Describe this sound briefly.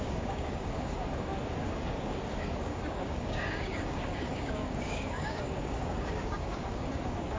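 Loud, steady outdoor background noise filling the whole stretch, with people's voices talking faintly underneath now and then.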